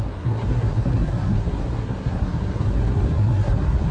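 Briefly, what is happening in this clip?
Low, steady rumble of a car driving on a snow-covered highway, heard inside the cabin.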